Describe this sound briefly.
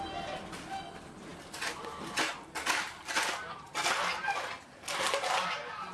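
A bear eating from a plastic crate of food.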